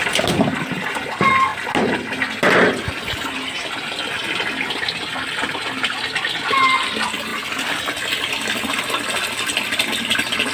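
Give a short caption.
Water splashing steadily into a fish tank, churning the surface.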